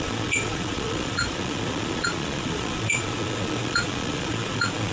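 Metronome clicking evenly at about 70 beats a minute, six clicks in all. Every third click is higher in pitch, marking the start of each bar. No piano notes sound between the clicks.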